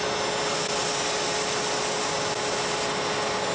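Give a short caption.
Aerosol can of Lysol disinfectant spraying continuously into a Tesla Model 3's cabin air intake: a steady hiss mixed with the rush of the running HVAC blower pulling air in, with a steady whine underneath.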